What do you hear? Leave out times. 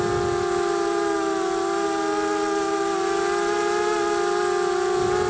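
QAV250 racing quadcopter's brushless motors and propellers whining steadily, heard from the camera on board the craft. The pitch wavers gently up and down throughout.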